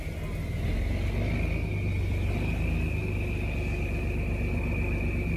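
Diesel engine of a loaded wooden river cargo boat running steadily under way: a deep rumble with a steady high whine over it.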